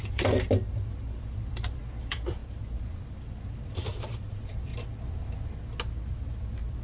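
Small clicks and taps from handling hand tools and a small plastic case, with two sharper knocks about half a second in and scattered lighter ticks after.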